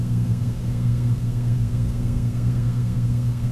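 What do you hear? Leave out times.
Magic Chef 20-pound washer running in its rinse cycle: a steady motor hum.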